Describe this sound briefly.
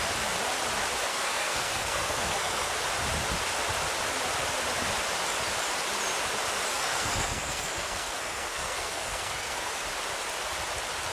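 Steady rushing wash of sea water lapping against the rocks of a breakwater.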